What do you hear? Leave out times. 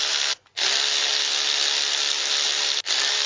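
Handheld power tool run in long bursts while unbolting parts from a Subaru WRX engine, with three brief stops.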